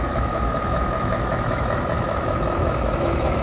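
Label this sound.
truck engine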